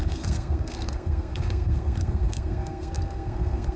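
Hands handling small plastic bags and the metal rings inside them: light crinkling and small clicks over irregular soft bumps against the table, with a faint steady hum underneath.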